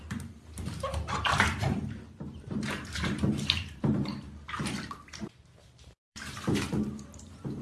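Water splashing and sloshing in a bathtub as a beagle puppy is washed, hands rubbing its wet coat, in irregular bursts. The sound cuts out briefly about five and a half seconds in.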